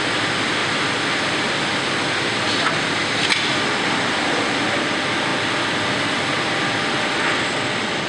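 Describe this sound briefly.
Steady machinery noise from an automated glass-sheet loading and cutting line.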